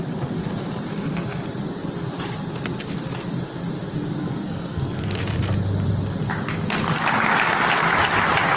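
Scattered light clicks and rustles over a low hall murmur, then an audience breaks into applause about six and a half seconds in, loud and continuing.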